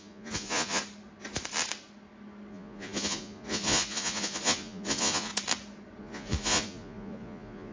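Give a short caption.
MIG welder tack-welding the old, thin sheet steel of a car hood on its lowest setting: about ten short crackling bursts.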